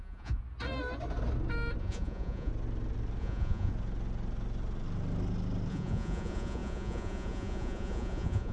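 Caterpillar 426 backhoe loader's diesel engine, heard from inside the cab, throttled up about half a second in and then running hard and steady. The engine note shifts around the middle as the loader takes the weight of a heavy concrete block.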